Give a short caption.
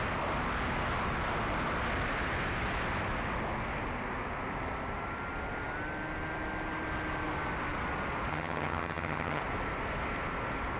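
Bixler 2 RC plane in flight, heard from its onboard camera: its brushless electric motor (NTM 35-30A, 1400kv) and 9x6 propeller run steadily under a heavy rush of wind on the microphone.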